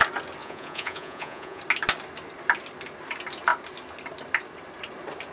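Whole spices (bay leaves, cumin seeds, green cardamom and cinnamon stick) sizzling in hot oil in a kadhai: a steady hiss with irregular sharp pops and crackles. This is the tempering stage, the spices frying until they darken and release their aroma.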